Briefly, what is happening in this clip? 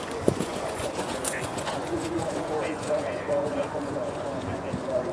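Horse cantering on turf, its hoofbeats coming as soft irregular thuds.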